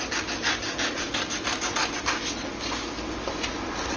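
Scissors snipping through coloured card in a quiet, steady run of short cuts, about three a second.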